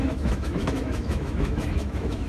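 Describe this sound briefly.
Steam locomotive running with a steady rumble and clickety-clack of wheels on rail joints.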